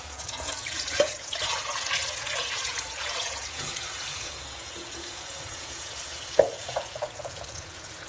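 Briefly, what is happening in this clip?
Water running and splashing, with a few short knocks.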